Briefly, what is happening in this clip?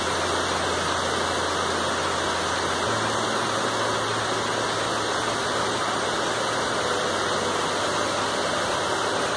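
Steady rain pouring down on tree leaves, an even, dense hiss.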